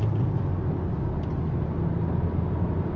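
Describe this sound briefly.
Steady road noise of a car heard from inside the cabin while driving: a low, even rumble of engine and tyres.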